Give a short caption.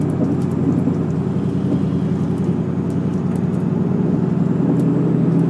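Express bus moving along the road, heard from inside the passenger cabin: the steady drone of its diesel engine over tyre and road rumble.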